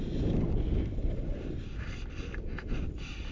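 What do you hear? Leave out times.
Airflow buffeting the camera's microphone during a tandem paraglider flight: a heavy, low rumble that surges and eases.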